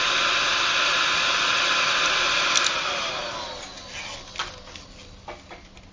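Heat gun running with a steady rush of air and fan whine, then switched off with a click about two and a half seconds in; the fan winds down with a falling whine and fades out. A few faint clicks follow.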